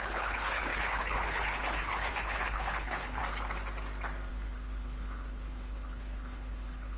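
Audience applauding for about four and a half seconds, then dying away, leaving a steady electrical hum.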